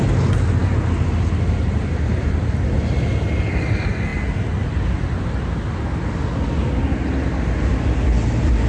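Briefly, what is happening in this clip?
Road traffic: a steady low rumble with several vehicles passing one after another.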